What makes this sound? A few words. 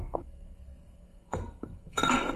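glass clinking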